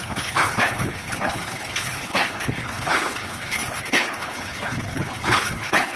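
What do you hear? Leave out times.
Pile-driving rig at work.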